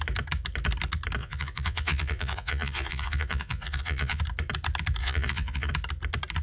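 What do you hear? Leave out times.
Typing on an AWS68 mechanical keyboard fitted with lubed JWK "Lagoon" 67g tactile switches and PBT keycaps in its stock plastic case.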